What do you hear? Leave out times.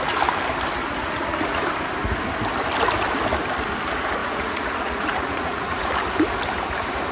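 Water sloshing and swirling around a person wading through a shallow stream, steady for most of the time.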